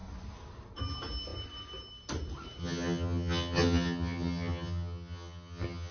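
Dover Traditional elevator doors sliding open on arrival: a steady high tone begins about half a second in and a sharp click comes as the doors move. Then come footsteps and rustling as someone steps out.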